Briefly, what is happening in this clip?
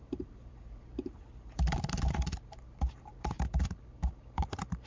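Typing on a computer keyboard in two bursts of rapid keystrokes.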